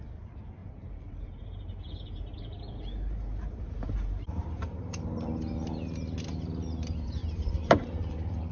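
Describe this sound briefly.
Hand tools clinking and tapping on metal while bolts on the EGR valve pipework of a Mercedes Vito diesel engine are undone, with a few sharp clicks, two standing out.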